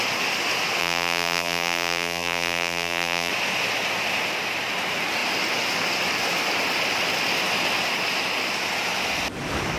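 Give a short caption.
Heavy tropical rain pouring down onto corrugated metal roofs, a loud, steady rush of water.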